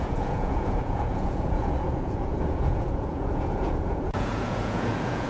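Steady rumble and running noise inside a moving commuter train carriage. About three and a half seconds in, the sound changes abruptly, with less low rumble and more hiss.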